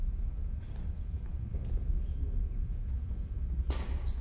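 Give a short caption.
Badminton racket striking a shuttlecock with a sharp crack, followed at once by a shoe squeak and thudding footfalls on a wooden court floor, with echo in a large sports hall.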